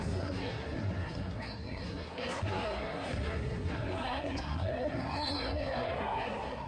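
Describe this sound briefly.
Basketball being dribbled on a hardwood gym floor during play, the bounces ringing in a large hall, over constant voices from players and spectators.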